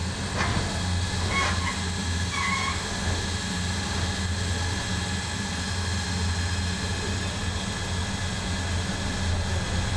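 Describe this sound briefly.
A steady rushing noise.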